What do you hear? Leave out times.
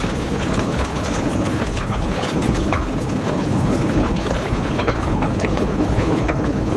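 Industrial rotary shredder's hooked cutter rotor tearing through scrap wood and plywood: a steady machine hum under constant cracking and splintering.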